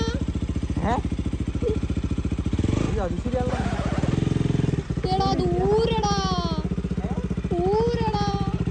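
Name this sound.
motorcycle engine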